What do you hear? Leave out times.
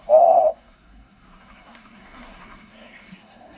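Doves cooing.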